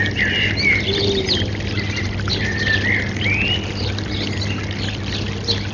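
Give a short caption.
Steady trickling, pouring water.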